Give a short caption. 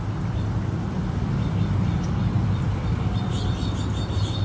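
A steady low rumble of outdoor background noise.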